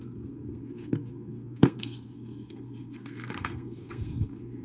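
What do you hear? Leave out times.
Plastic Lego pieces being handled during a build: a few sharp clicks.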